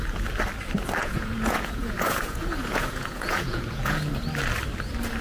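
Footsteps on a gravel path, a steady walking pace of about two steps a second.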